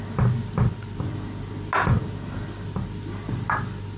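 A wooden spoon knocking against a glass baking dish about five times while spreading soft cooked pumpkin, the loudest knock about two seconds in ringing briefly.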